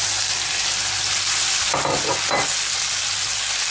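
Julienned potato and grated carrot sizzling in hot oil in a frying pan, a steady hiss. About two seconds in come a few short knocks.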